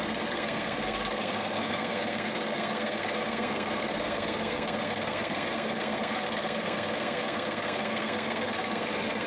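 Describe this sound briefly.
Steady mechanical whirr and clatter of a Standard 8 cine film projector running, with a constant hum of several tones.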